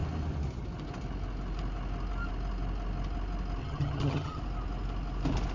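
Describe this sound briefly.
Truck driving on the road: engine running with steady road noise.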